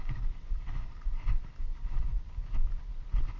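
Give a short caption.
Handling noise on a body-worn action camera.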